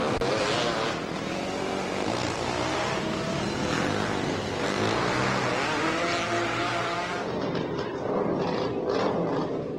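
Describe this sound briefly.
Dirt-track motorcycle engines revving up and down as the bikes race round the oval, the pitch repeatedly rising and falling.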